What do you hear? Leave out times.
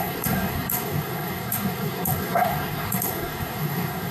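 Computer mouse clicking: about ten short, sharp clicks at uneven intervals.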